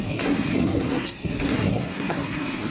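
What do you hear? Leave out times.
Mountain bike rolling along a dirt trail: steady tyre noise with frequent rattles and knocks from the bike over bumps.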